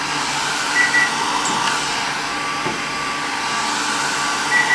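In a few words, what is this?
IPL machine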